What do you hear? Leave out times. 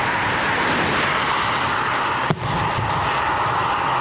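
Steady road noise of motor vehicles.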